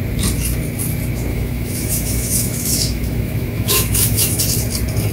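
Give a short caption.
Kitchen knife scraping and slicing against a wooden cutting board as a fish is filleted and its fillet skinned.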